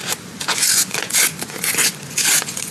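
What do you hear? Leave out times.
A Yu-Gi-Oh promo card pack wrapper torn open by hand: a run of short, irregular ripping and crinkling crackles.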